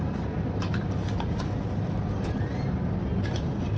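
A metal spoon clicking against a ceramic bowl several times as sugar is scooped out and tipped into the pan, over the steady low noise of a lit gas burner and simmering juice.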